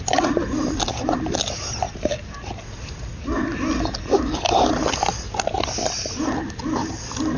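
A Newfoundland dog gnawing a chew bone: chewing with repeated sharp clicks of teeth on the bone, easing off for a moment near the middle.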